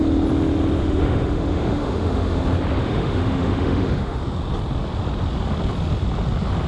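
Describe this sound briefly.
A vehicle engine pulling along a rough dirt track, with steady road rumble throughout. The engine pitch climbs gently.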